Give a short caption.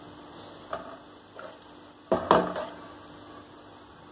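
Light clinks of metal cookware.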